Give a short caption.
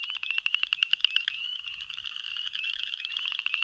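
Male boreal chorus frog (Pseudacris maculata) giving its breeding advertisement call.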